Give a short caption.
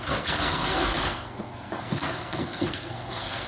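A large cardboard box being opened by hand: the flaps rustle and scrape as they are pulled up.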